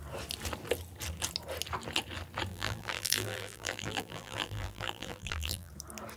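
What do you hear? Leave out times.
A person chewing and eating rice and soft braised pork belly in sauce, with many short mouth clicks and smacks throughout.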